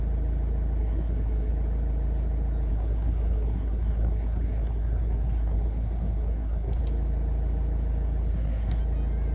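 Steady low mechanical hum with faint, regular high ticking, about three ticks a second, through the middle.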